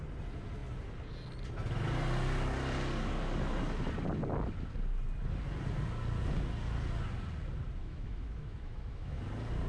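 Vehicle engines and street traffic running steadily, growing louder about one and a half seconds in.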